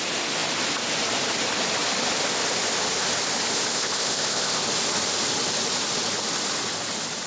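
Mountain stream rushing and splashing through a small cascade between boulders, a steady loud rush of water that fades in at the start and fades out at the end.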